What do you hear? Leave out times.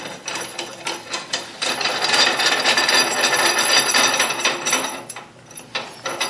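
Steel cross-slide screw of a South Bend 13-inch lathe being turned and worked by hand in the saddle, metal rubbing and clicking in quick succession.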